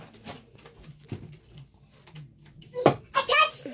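A quiet stretch with faint light taps and a low hum, then about three seconds in a sharp knock followed by a child's loud, excited high-pitched voice.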